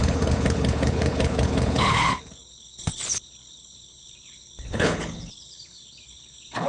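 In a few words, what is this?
diesel engine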